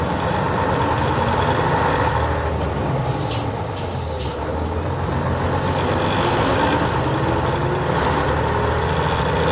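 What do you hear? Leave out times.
Nissan Diesel 7E city bus's diesel engine running under way, heard from the cabin floor.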